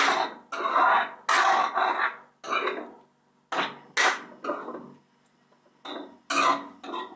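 Wooden spatula scraping and knocking around a wok as a thick mince and tomato sauce is stirred, in short strokes about one to two a second, with a short pause about four and a half seconds in.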